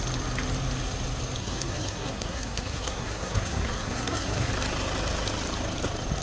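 Car engine idling with a steady low hum, with scattered light ticks over it.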